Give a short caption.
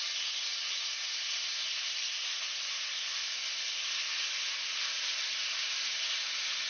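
Steam hissing steadily from the LNER Peppercorn A1 Pacific locomotive 60163 Tornado, with no exhaust beats.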